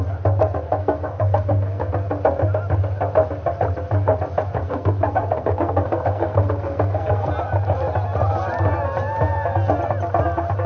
near Morschenich, Hambacher Forst, Deutschland - sound of demonstration
sound of the nearby demonstration against the deforestation of the remains of this forest (Hambacher Forst), in order for German energy company RW Power to exploit lignite resources in this area
(Sony PCM D50)